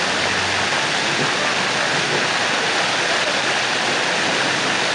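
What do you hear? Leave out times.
Pond fountain jets spraying and splashing steadily into the water: an even rush of falling water.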